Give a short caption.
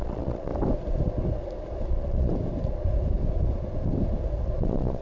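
Wind buffeting the microphone of a camera on a moving bicycle: a loud, low rushing that swells and drops unevenly.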